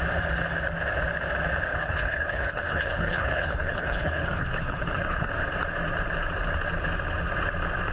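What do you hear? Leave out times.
IMCA Modified dirt-track car's V8 engine running steadily at low throttle, heard loud from inside the open cockpit as the car rolls slowly off the track after the race.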